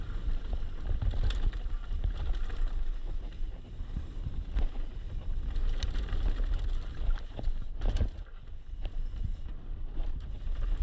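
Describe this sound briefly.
Mountain bike riding fast down a rocky dirt trail: wind rumbling on the microphone, tyre noise, and many sharp knocks and rattles as the bike hits rocks.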